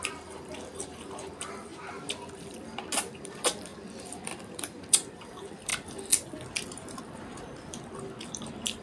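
Close-up wet eating sounds of a man eating duck curry with his fingers: irregular sharp, wet mouth smacks and squelches as the meat is pulled apart and bitten off the bone, one louder smack a little past the middle.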